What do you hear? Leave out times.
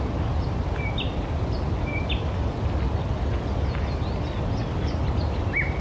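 Songbirds singing in spring: a scattering of short chirps, whistled notes and quick trills from several phrases.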